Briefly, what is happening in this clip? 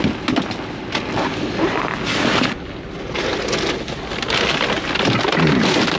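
Shopping bags rustling and groceries knocking as they are lifted out of a metal shopping cart and set into a car's cargo area, in irregular handling noises with a few sharp knocks.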